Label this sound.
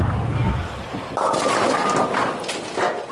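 bowling ball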